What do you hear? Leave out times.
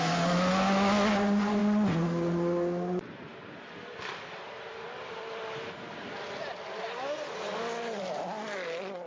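Rally cars at full speed on a gravel stage, engines revving up and down through the gears as they pass close by. There are two loud passes, and each one cuts off suddenly.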